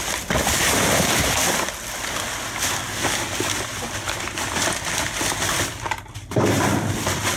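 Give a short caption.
Plastic garbage bags rustling and crinkling as trash in a dumpster is pushed around and pulled apart, in irregular swells of louder crunching.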